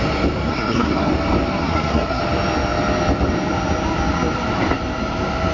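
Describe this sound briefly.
Keikyu 1500 series electric train running, its Mitsubishi IGBT inverter and traction motors giving several whining tones that slowly rise and fall over the steady rumble of wheels on rail.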